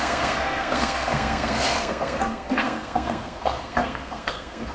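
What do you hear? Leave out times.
Tomato and chickpea stew sizzling in a stainless steel saucepan.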